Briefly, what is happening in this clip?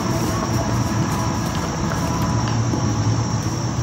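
Steady high-pitched chorus of insects, one unbroken trill.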